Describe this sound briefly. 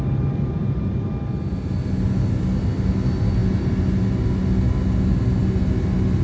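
Airliner engines and cabin noise during a departure, heard from inside the cabin.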